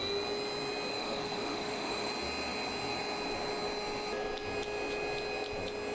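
Built-in electric air pump of an inflatable twin air mattress running as it inflates the bed: a steady, loud motor whine that dips briefly in pitch right at the start, then holds level.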